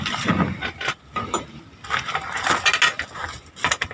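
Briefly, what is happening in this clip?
Hand tools working on metal fittings.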